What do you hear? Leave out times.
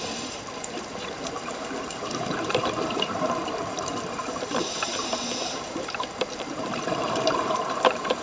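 Underwater sound of a scuba diver breathing through a regulator.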